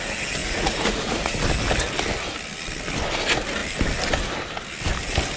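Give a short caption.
Mountain bike descending a rough trail: tyres rumbling over dirt and roots, with a steady clatter of knocks and rattles from the bike. The tyres are run at high pressure.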